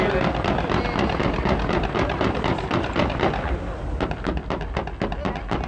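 Festival fireworks going off in a rapid, even string of bangs, about four to five a second. A little past the middle the din behind them thins and the bangs come through sharper.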